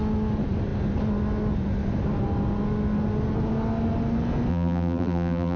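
Kawasaki sportbike engine pulling steadily in one gear at highway speed, its pitch rising slowly as the bike gains speed. The exhaust is fitted with a dB killer.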